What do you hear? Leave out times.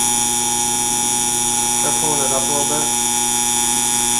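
Arc Pig high-frequency starter on a Lincoln AC 180 buzz box sparking from a TIG torch's tungsten to an aluminum plate: a steady mains-pitched buzz with many overtones, showing the high frequency is working.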